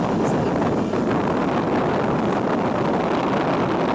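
Wind rushing loudly and steadily over the microphone of a phone held up on a moving motor scooter, with the scooter's running blurred into it.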